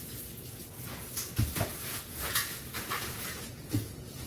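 Rustling of packaging with a few light knocks and bumps as foam packing and parts of a filling machine are lifted out of a cardboard box.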